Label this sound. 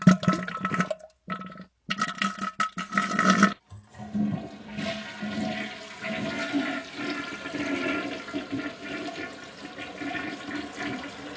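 toilet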